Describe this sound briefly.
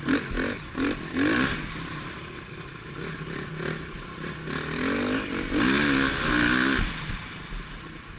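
KTM 350 SX-F's single-cylinder four-stroke engine being ridden hard on a dirt trail.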